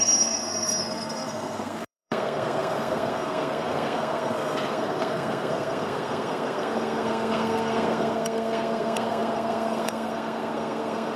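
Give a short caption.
High Speed Train (HST) class 43 diesel power car running as the train moves through the station.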